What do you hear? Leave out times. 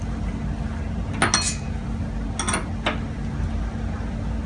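Scattered short metal clicks and clinks as a spanner and the small steel sample cell and nut are handled and tightened on a bench, over a steady low hum.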